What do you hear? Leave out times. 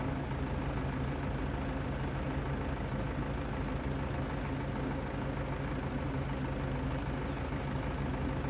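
An engine running steadily at idle, a constant low drone with a hum that does not change.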